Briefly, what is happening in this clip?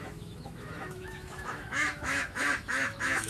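Domestic fowl calling.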